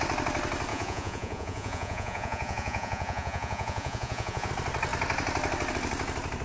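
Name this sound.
power tiller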